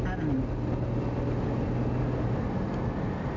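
Car cabin noise while driving: a steady low engine hum that fades about two seconds in, over road noise.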